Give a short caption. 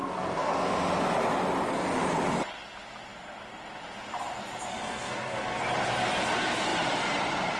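Passing trains rushing by at speed on an electrified main line.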